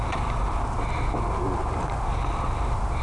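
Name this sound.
ambient noise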